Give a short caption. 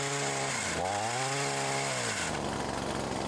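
Echo PAS-2620's 25.4 cc two-stroke engine driving a power pruner chain saw, revved up and down several times as it cuts through branches, dropping back toward idle between cuts.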